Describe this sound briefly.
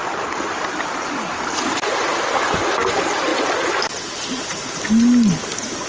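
Sticks of firewood knocking against each other as they are laid onto a pile, a few sharp wooden knocks over a steady outdoor background hiss.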